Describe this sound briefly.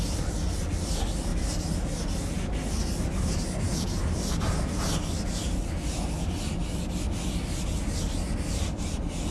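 Blackboard duster rubbing chalk off a chalkboard in quick, repeated back-and-forth strokes, each a short scratchy hiss.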